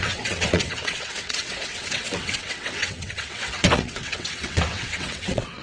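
Wet crunching and squelching of a whole watermelon's flesh and rind being bitten into and torn apart by hand, a dense run of crackles and splats.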